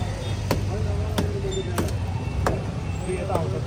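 Regular sharp knocks on brickwork, about three every two seconds, from the demolition of a brick wall, over a steady low rumble.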